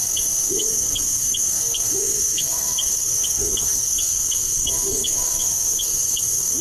Trabalho realizado para a disciplina de Sonorização I - Marina Mapurunga - UFRB.
Flora Braga